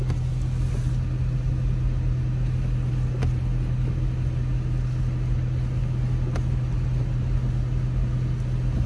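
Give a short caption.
Car driving at low speed, heard from inside the cabin: a steady low engine and road drone with a low rumble from the tyres, with no sudden events.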